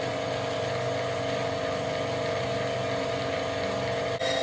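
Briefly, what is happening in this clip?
Metal lathe running with its three-jaw chuck spinning: a steady mechanical hum with a pitched whine.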